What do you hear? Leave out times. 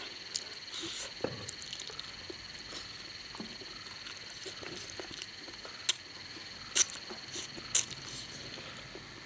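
A person eating spicy prawns and chicken feet with chopsticks from a clay pot: close chewing and mouth noises with scattered sharp clicks.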